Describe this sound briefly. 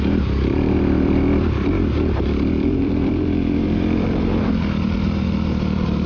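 Motocross bike's engine pulling hard under throttle on a dirt track, its pitch climbing and falling as the rider works the throttle and gears.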